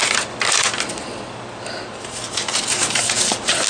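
Paper rustling and crinkling as a small folded instruction leaflet is handled, in a few short bursts with the longest in the second half.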